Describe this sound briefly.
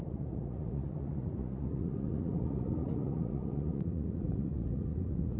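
Jet airliner in flight heard from inside the cabin: the steady rumble of the engines and rushing air.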